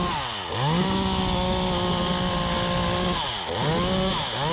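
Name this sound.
chainsaw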